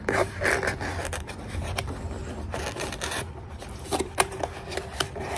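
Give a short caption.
Cardboard packaging being handled: a white cardboard insert rubbing and sliding against its box, with scattered taps and scrapes.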